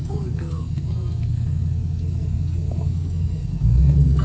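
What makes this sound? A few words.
car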